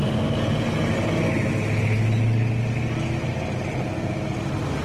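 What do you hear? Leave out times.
Classic cars and trucks, among them a 1956 Chevrolet, a mid-1950s Chevrolet pickup and a Chevelle Malibu, driving past one after another. Their engine notes rise and fall as each one pulls away.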